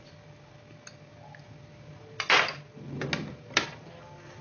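Tableware clinking: a metal spoon, a small glass bowl and a ceramic plate knocking together as dal is spooned onto rice. One sharp clink comes about two and a half seconds in, followed by a few lighter taps.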